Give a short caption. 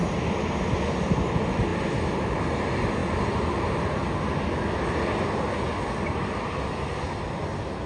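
Boeing 737 airliner's jet engines running at idle as it taxis: a steady, even noise with no sudden changes.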